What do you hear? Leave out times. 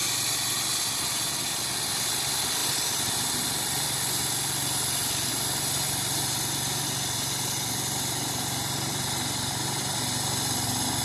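Core cutting machine's small engine running steadily while its water-fed core barrel drills down into the bituminous DBM pavement to cut a core.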